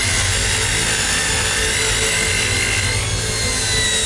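Electric sander running steadily against a wooden gun stock, a dense abrasive hiss over the motor's whine. About three seconds in, the whine begins to sink slightly in pitch.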